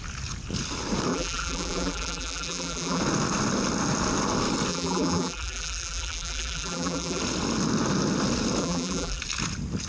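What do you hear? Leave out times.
Garden hose spraying water onto a roll-top dry bag lying in a puddle.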